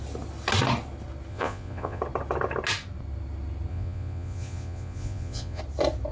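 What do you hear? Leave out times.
Small kitchen handling sounds: a few sharp clicks and taps.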